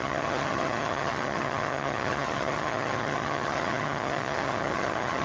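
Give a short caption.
Wire-drawing machine running steadily: a loud, unchanging machine noise with a constant thin whine through it.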